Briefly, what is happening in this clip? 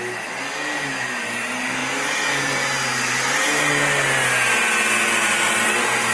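Dyson vacuum cleaner running with its main cleaner head worked back and forth over fabric couch cushions.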